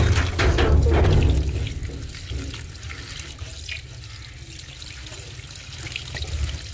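Tap water running and splashing onto chopped coriander leaves in a plastic colander in a sink, with hands stirring the leaves to wash the soil out. It is loudest in the first second and a half, then settles to a steadier, quieter stream.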